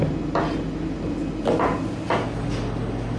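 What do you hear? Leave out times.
Dishes and metal utensils being handled.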